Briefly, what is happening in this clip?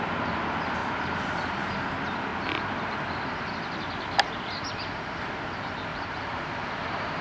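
Steady rail-yard background noise.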